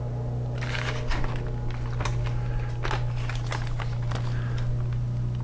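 Handling noise as a plastic RC monster truck chassis is turned over in the hands: scattered light clicks and rustles over a steady low hum.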